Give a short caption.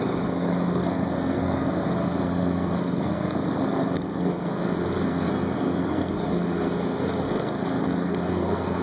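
Troy-Bilt Horse XP 20-horsepower lawn tractor engine running steadily at about two-thirds throttle with the mower deck engaged, cutting through thick field grass and brambles. The engine holds an even speed under the load without bogging.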